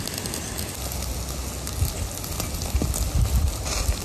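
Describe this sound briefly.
Meat in a hinged wire grill basket sizzling over hot charcoal, a steady hiss with scattered crackles and pops.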